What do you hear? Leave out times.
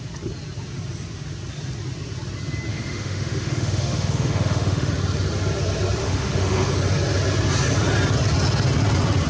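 Steady low rumble and hiss of outdoor background noise.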